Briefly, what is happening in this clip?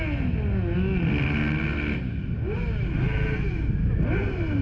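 A long procession of motorcycles, sport bikes and cruisers, riding past one after another: a steady mix of engines, each one rising and falling in pitch as it revs and passes.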